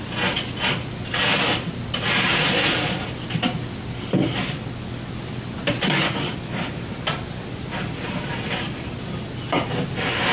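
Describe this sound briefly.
Crushed coral gravel being scraped and pushed flat with a cutting board: intermittent gritty rubbing swishes, with a few short sharp knocks in between.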